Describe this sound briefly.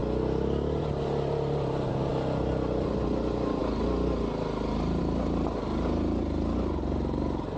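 Honda XR190 motorcycle engine running steadily under way, its pitch and level holding fairly even.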